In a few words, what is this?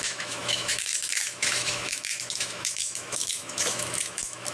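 spatula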